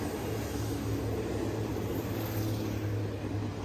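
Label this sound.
diesel train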